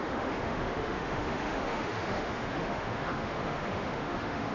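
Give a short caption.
Sea surf washing steadily over a flat rocky shoreline, an even rushing with no single breaks standing out.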